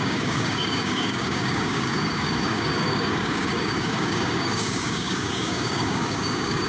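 Steady street traffic noise from passing vehicles.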